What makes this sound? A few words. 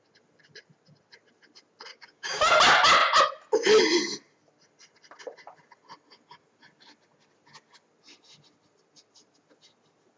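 human voice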